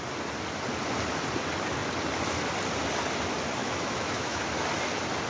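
Shallow rocky river running fast over stones and small riffles, a steady, even rush of water.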